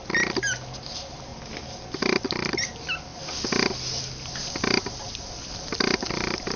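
Three-week-old Boston Terrier puppies vocalizing as they squirm over each other in a pile: short low grunts every second or so, with a few thin high squeaks in the first second and again around three seconds in.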